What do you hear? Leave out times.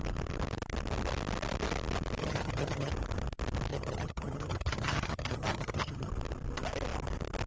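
Heavy wind rush and rumble on the microphone of a fast-moving e-bike.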